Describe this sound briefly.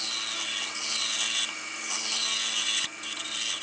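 Woodturning gouge cutting the inside of a dry spalted maple bowl on a spinning lathe.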